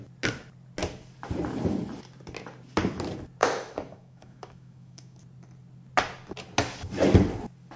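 Tools and supplies (crimping pliers, wire spools, a plastic parts box) being set down one after another on a workbench covered with a cutting mat: a series of separate knocks and thunks, over a faint steady low hum.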